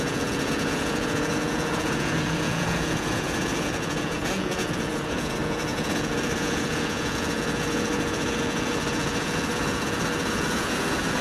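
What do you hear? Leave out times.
Two-stroke motorcycle engines running at a steady road speed under heavy wind rush.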